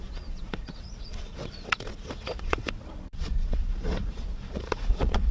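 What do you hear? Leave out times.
Scattered light knocks, clicks and rustles of someone moving about and handling gear, irregular and clustered in a few short bursts, over a low steady rumble.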